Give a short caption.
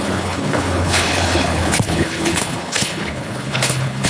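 Workshop handling sounds.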